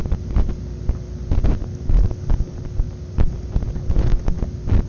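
Irregular taps and clicks on a laptop keyboard, with dull low thumps, the loudest about three seconds in, heard through the presenter's microphone over a steady low hum.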